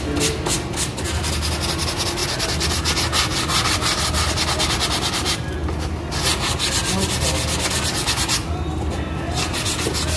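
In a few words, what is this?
felt rubbing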